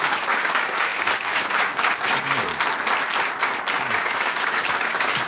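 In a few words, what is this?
applause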